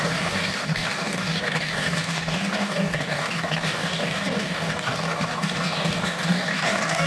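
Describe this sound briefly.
Small garden pond fountain: water splashing and trickling steadily from a spout into the pond, with a low steady hum beneath.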